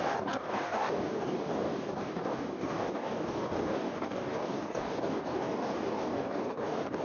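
Wind buffeting the microphone: a loud, steady rushing noise with no engine or motor note.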